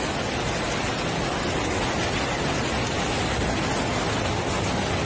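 Steady, even hiss of heavy rain and rushing floodwater in a flooded street.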